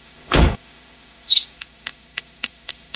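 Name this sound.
car door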